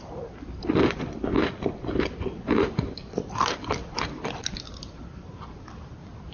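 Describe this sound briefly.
Biting into and chewing a crunchy chocolate chip cookie.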